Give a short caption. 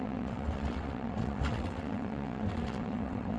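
Road and engine noise inside a car cruising on a freeway: a steady rumble with a low hum that slowly drops in pitch, and a few light knocks.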